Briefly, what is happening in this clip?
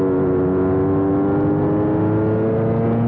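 Aprilia sport bike's engine at full throttle, heard from on board over wind rush.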